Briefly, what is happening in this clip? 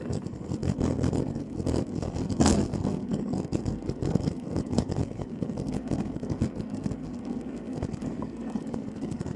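Wind rushing over a bicycle-mounted action camera's microphone while riding at race speed, with road rumble and the mount rattling over bumps in the tarmac.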